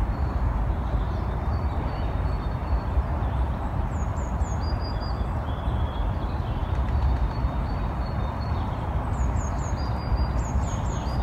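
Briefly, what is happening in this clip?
Woodland ambience.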